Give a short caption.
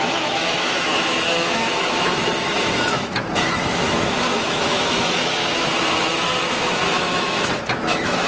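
Outdoor street sound with people's voices in the background and a vehicle engine running, jumping at several sudden cuts.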